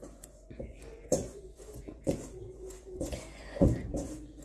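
Hands kneading soft samosa dough in a stainless steel bowl: irregular soft squishes and knocks as the dough and hand bump against the bowl.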